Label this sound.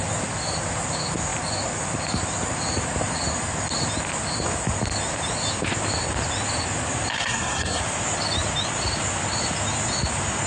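insect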